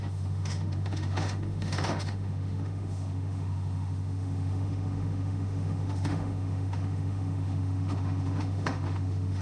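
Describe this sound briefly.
Hyundai R30Z-9AK mini excavator's diesel engine running steadily under load while it digs, with several bursts of metallic clinks and rattles from the working bucket and arm.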